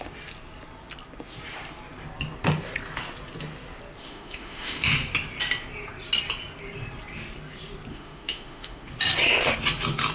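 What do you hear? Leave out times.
Spoons and forks clinking and scraping against plates as children eat rice and curry, in scattered irregular clicks with a few sharper knocks.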